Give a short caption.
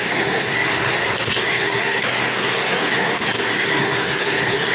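All-K'NEX plastic parts-feeder machine running off a single electric motor: a steady whir of plastic gears and mechanisms with a thin steady whine.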